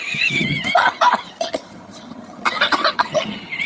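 A girl coughing and spluttering with laughter after a dry mouthful of icing sugar. The coughs come in uneven short fits.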